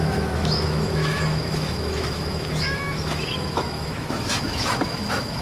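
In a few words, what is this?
insect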